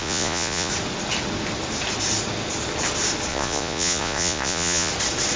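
A black drawing stick scratching over paper on an easel in short, repeated sketching strokes, faint and dry.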